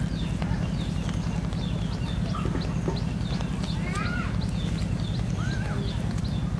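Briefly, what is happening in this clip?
Birds chirping: many short, quick high chirps that drop in pitch.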